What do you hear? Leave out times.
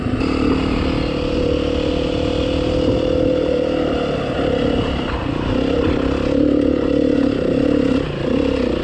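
Dirt bike engine running steadily while under way on a dirt trail.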